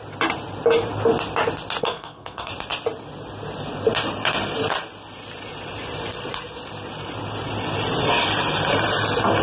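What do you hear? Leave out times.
Curry leaves frying in hot oil for a tempering.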